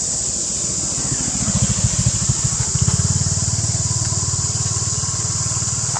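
A small engine running nearby, its low rumble building from about one and a half seconds in and strongest from about three seconds, over a steady high insect drone.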